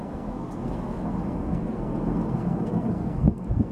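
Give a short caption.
Wind buffeting the camera's microphone.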